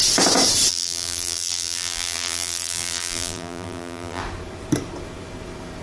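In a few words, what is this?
compressed air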